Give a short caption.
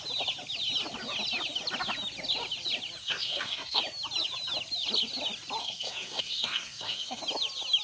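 A large flock of chickens: many chicks peeping without pause in a dense chorus of high, falling chirps, with hens clucking underneath.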